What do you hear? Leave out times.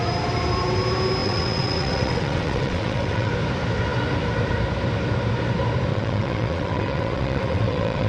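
Interior of an MTR M-Train subway car.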